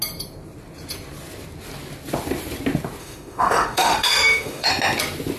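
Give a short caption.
Plates and bowls clinking against each other as they are carried: a few faint knocks.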